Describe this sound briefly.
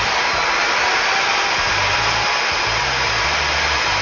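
Corded electric drill running steadily at speed, powered by a repaired 800 W inverter that keeps carrying the load without tripping into protection.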